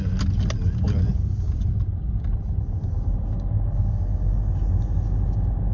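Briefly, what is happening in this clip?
Car driving slowly on a gravel track, heard from inside the cabin: a steady low rumble of engine and tyres, with scattered small ticks and crackles from the loose surface.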